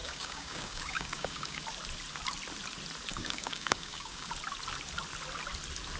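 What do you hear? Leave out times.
Shallow creek water running and trickling, with many light irregular ticks and a few sharper clicks scattered through it.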